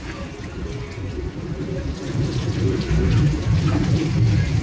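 Water from a garden hose spraying and splashing onto a motorcycle as it is washed, a little louder from about three seconds in.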